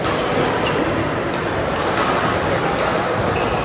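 Badminton rally in a large hall: sharp racket strikes on the shuttlecock every half second to a second, with a brief shoe squeak near the end, over a murmur of background voices.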